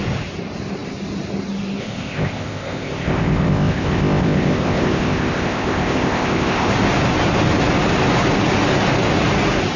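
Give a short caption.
Strong wind rushing over a stormy sea.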